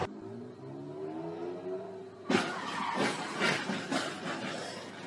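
A car engine revving, its pitch rising as it accelerates. About two and a half seconds in comes a sudden sharp bang, followed by a run of crackling knocks while the engine keeps running.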